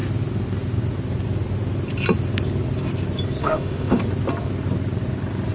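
Knife cutting a small bait fish on a wooden boat rail: a few faint, spaced knocks and scrapes of the blade against fish and wood, over a steady low hum.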